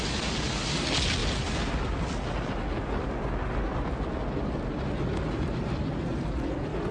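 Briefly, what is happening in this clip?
Rocket engines at liftoff.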